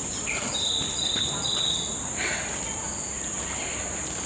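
Steady high-pitched drone of insects in forest undergrowth, with three short high chirps about a second in. Faint footsteps crunch on the dirt trail.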